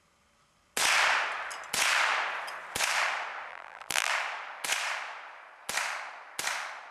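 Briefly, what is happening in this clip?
A rifle is fired at targets.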